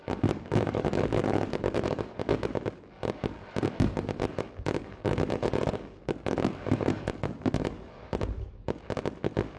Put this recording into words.
FireWorks in Normandy, Zoom F3 and two Rode NT55